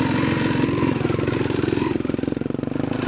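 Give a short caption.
Off-road motorcycle engine running up close, its pitch rising and falling a little with the throttle.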